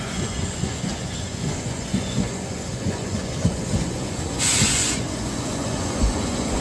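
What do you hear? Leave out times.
Kagoshima City tram no. 9513 approaching and running past at close range.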